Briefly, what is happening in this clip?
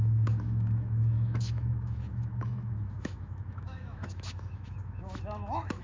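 Tennis practice off a ball machine.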